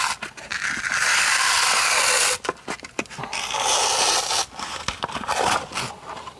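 Polyethylene fleece waterproofing membrane being peeled by hand off cured thinset: several long tearing, scraping pulls with scattered crackles between them.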